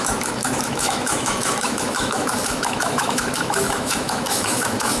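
Raw eggs beaten by hand in a stainless steel bowl, the utensil clattering against the metal in quick, even strokes, several to the second.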